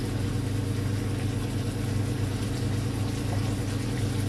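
Boneless chicken thighs frying in olive oil in a pan over a high gas flame: a steady, even sizzle. Under it runs a steady low hum.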